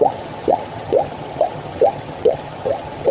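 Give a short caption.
Cheek-popping: a finger flicking a cheek with the mouth held open, making a run of hollow pops like water drips.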